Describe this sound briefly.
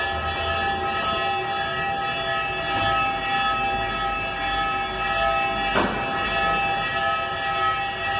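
Church bells rung by hand from ropes, several tones ringing on together, with fresh strikes now and then. The ringing announces that the church doors are open.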